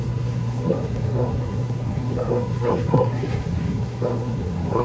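Kitten giving repeated short, squeaky mews while play-fighting and biting a hand, about a dozen brief calls scattered through.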